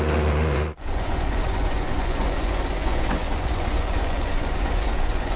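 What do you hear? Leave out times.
Motorboat under way: its engine drones steadily at cruising speed under the rush of water and wind along the hull.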